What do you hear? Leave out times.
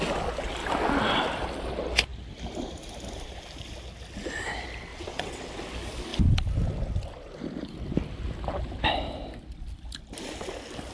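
Rustling and handling noises close to the microphone as fishing gear is moved about, over a steady rushing noise.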